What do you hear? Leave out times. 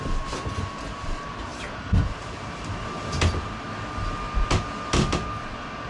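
A person climbing onto a bed and settling in: several soft thumps and knocks.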